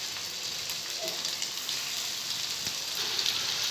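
Batter-coated Maggi noodle pakora balls deep-frying in hot oil in a kadai: a steady sizzle.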